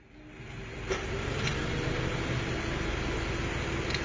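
Car engine idling, heard from inside the cabin as a steady low hum that fades in during the first second. A couple of light clicks come early on.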